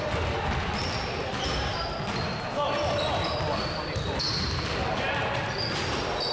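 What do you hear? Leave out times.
Pickup basketball game on a gym's hardwood floor: a ball bouncing, short high sneaker squeaks, and players' indistinct shouts and chatter, all echoing in the large hall.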